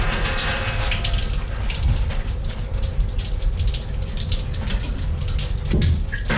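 Water left in a copper supply line pours and splashes onto the floor as the SharkBite push-fit fitting is pulled off the pipe. There is a single knock about five and a half seconds in.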